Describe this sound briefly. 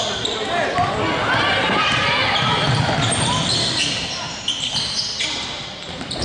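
Basketball game sound in a large echoing gym: sneakers squeaking on the hardwood court, the ball bouncing, and players and spectators shouting and calling out.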